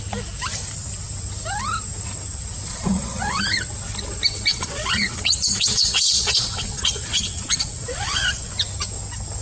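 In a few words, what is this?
monkey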